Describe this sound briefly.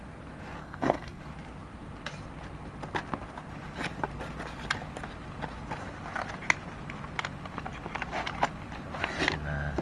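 Scattered small clicks and taps of fishing-reel parts and tools being handled on a tabletop.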